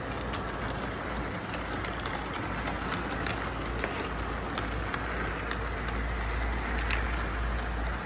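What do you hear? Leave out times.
Model electric train running around its track: a steady rumble from the motor and wheels with irregular sharp clicks as the wheels cross the rail joints, over a low background hum.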